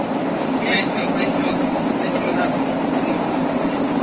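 Steady low drone of a ship's machinery on deck, with a fast even pulsing underneath and faint distant voices.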